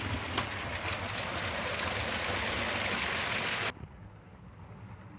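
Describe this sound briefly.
Motorised Lego toy trains running along the track.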